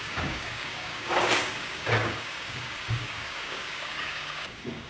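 Vegetables and chicken frying in pans on the hob with a steady sizzle, broken by a few short clinks and knocks of a whisk and utensils against steel pans.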